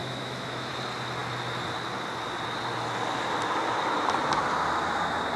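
Road traffic: a vehicle's steady low engine hum over a wash of tyre noise, swelling louder about three and a half seconds in.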